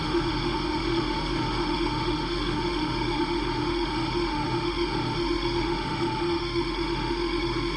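Hobby CNC lathe spindle turning an aluminium bar at 2500 RPM while a carbide finishing insert takes a light cut: a steady machine hum with several steady whining tones and a faint low pulsing underneath.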